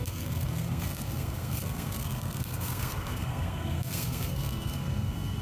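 Plastic bag of dry cat food crinkling in short sharp clicks and crackles as a kitten paws and bats at it, over a steady low rumble.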